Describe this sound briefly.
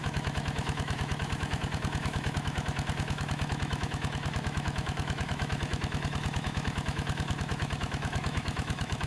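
Single-cylinder diesel engine of a Quick two-wheel hand tractor running steadily under load, a rapid, even chugging, as it drags its cage wheels and plough through a wet, stubbly rice paddy.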